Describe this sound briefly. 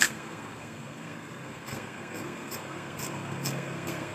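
Light clicks and taps of a Shimano Biomaster SW4000XG spinning reel being handled.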